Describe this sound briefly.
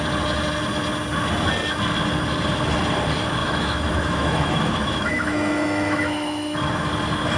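CNC shoe-mold router's spindle running while its cutter engraves a clamped metal block: a steady whine over the grating of the cut.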